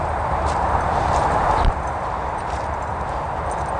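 Hoofbeats of a ridden horse coming across grass toward the microphone, over a steady background hiss, with one sharp thump just under two seconds in.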